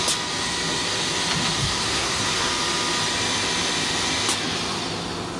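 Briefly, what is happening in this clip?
Nextech V300 vertical CNC machining center running, a steady rushing machine noise with a faint whine.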